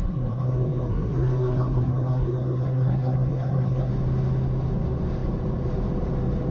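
Hemi V8 car cruising at a steady speed: a low, even engine drone over road rumble.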